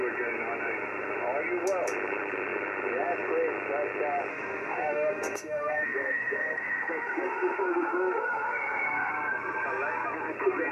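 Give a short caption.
A voice on an 80-metre single-sideband amateur radio net heard through an HF transceiver's speaker: narrow, band-limited speech over a steady hiss of band noise.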